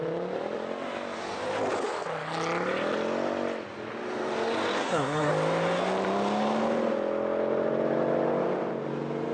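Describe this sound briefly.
BMW E60 M5's V10 engine accelerating hard in a series of pulls and fly-bys, its pitch climbing with the revs and dropping sharply at each upshift.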